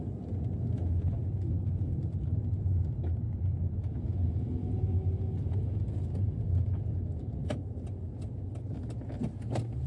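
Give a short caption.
Mazda MX-6 driving gently, heard from inside the cabin: a steady low engine and road rumble.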